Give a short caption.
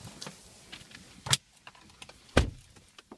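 Car door and cabin handling sounds from a 2014 Chevy Equinox as someone gets into the driver's seat: three sharp thumps.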